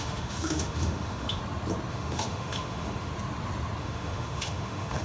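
A few faint, scattered ticks and clicks as broccoli florets are pulled apart by hand and set into a stainless steel steamer basket, over a steady low background hum.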